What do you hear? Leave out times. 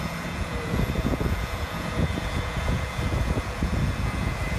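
Massey Ferguson 7720S tractor powering a trailed JF FCT1050 forage harvester chopping grass, with a classic Massey Ferguson tractor pulling the silage trailer alongside: a steady engine and machine drone that grows louder as the outfit comes closer.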